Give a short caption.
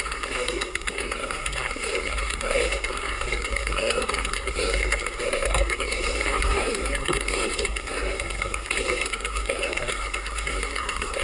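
Bicycle being ridden along a gravel path.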